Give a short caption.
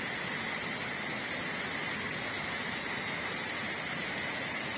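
Steady rushing of flowing river water.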